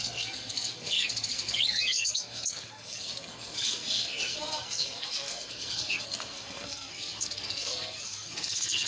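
Many caged budgerigars and lovebirds chattering and chirping together, in quick high chirps, with louder bursts about one and a half seconds in and again near the end.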